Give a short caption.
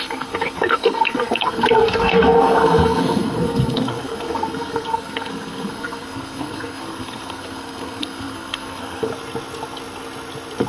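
Underwater sound of a scuba diver breathing out: several bursts of bubbles, with scattered sharp clicks and a faint steady hum underneath.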